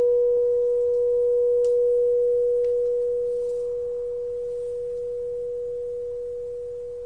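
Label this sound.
singing bowl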